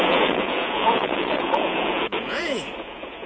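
Semi-truck crashing into an overpass support, caught on dashcam audio: a sudden loud crash and crunch of metal that dies away over about two and a half seconds. A voice cries out in its later part.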